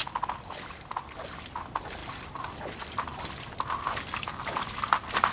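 Boots sloshing and crunching through icy shallow water and thin ice at the edge of a frozen pond, with many small sharp crackles. A louder sloshing step comes near the end.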